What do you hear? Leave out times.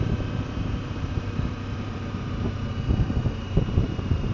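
Kawasaki Versys-X 300's parallel-twin engine running steadily while riding, with wind noise on the microphone.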